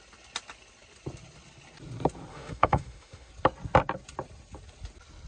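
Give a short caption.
Knocks and clicks of hands-on food preparation at a wooden table, with utensils and bowls being handled.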